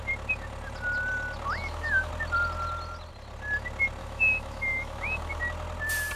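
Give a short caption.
Mini model tractor engine idling with a steady low hum.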